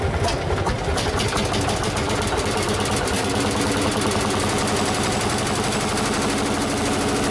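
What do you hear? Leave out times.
Single-cylinder two-stroke hot-bulb tractor engines running steadily.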